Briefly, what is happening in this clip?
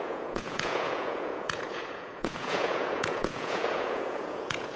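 36-shot 30 mm firework cake firing its shots in sequence.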